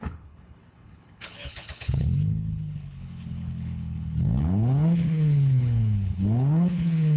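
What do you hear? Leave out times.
Scion xB's 1.5-litre four-cylinder breathing through a DC Sports exhaust, AEM cold air intake and OBX header.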